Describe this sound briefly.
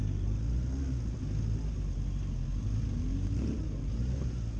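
Motorcycle engine running at low revs, its note rising and falling slightly as the throttle changes, with other motorcycles running nearby.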